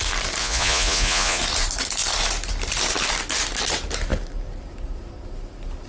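Foil trading-card pack being torn open and crinkled by hand: a quick run of crackling and tearing that stops about four seconds in.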